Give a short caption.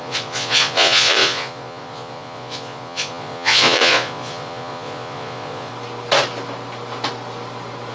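Thin foil pie tin crinkling and clicking in short bursts as it is handled, over a steady low hum.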